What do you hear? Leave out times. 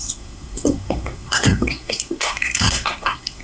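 Close-miked eating of solyanka soup: scattered wet chewing and mouth sounds with occasional light clicks of a metal spoon.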